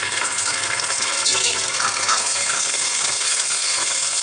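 Ginger garlic paste sizzling steadily in hot oil in a non-stick pot.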